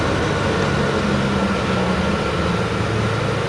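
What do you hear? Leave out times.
Light aircraft's engine and propeller droning steadily, heard inside the cockpit.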